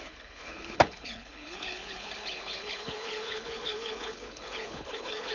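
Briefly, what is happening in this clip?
Cross RC Demon scale crawler's electric motor and geared transmission whining at crawling speed, the pitch wavering as the load changes.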